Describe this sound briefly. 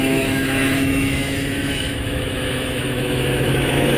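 Small 50cc and 80cc kid-kart two-stroke engines buzzing as karts lap the track. The pitch rises and falls as they accelerate and lift off.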